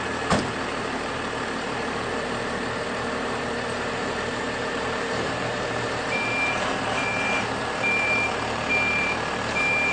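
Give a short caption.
The Cummins 5.9-litre straight-six diesel of a 1995 Ford F800 bucket truck idles steadily.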